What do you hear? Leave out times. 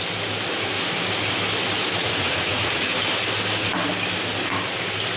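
Boneless chicken pieces sizzling in hot oil in a non-stick frying pan as a spatula stirs them, with a steady hiss and a few sharp clicks of the spatula against the pan.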